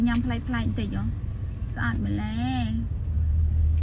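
A woman talking, in two short stretches, over the steady low rumble of a moving car's cabin.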